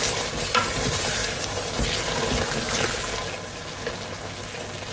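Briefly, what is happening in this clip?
Mutton frying and sizzling in butter in a cooking pot.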